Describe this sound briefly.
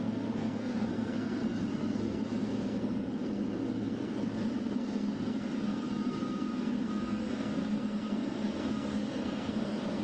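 Airbus A340-300's four CFM56 jet engines running at low power as the airliner rolls along the ground.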